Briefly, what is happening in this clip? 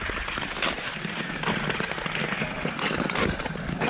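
Ice skate blades scraping over rough natural lake ice: a steady scratchy hiss broken by many sharp clicks and crackles.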